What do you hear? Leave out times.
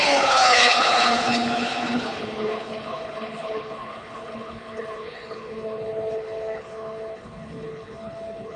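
Formula 1 cars' V6 turbo-hybrid engines.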